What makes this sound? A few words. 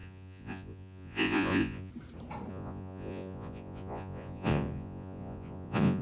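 salad spinner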